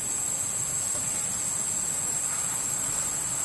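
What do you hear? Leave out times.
Steady, unbroken high-pitched drone of an insect chorus, over a low steady background rumble.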